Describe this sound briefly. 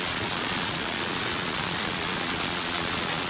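Sol Duc Falls, a waterfall splitting into several channels, pouring into its narrow rocky gorge: a steady, unbroken rush of water.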